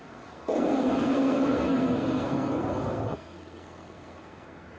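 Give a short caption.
City street traffic, with a tram, crossing a bridge.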